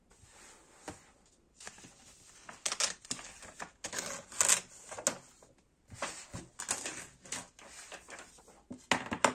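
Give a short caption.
Pen writing on a pad of sticky notes.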